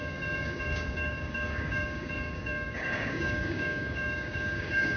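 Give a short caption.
A container freight train rolling past, its wagons giving a steady low rumble with occasional knocks from the wheels, while the level crossing warning bell rings on at a steady pitch the whole time.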